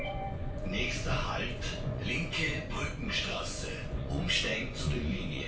Linz, Harbach, Tram - tram ride
tram ride on line 1 towards University
(Sony PCM D50, OKM2)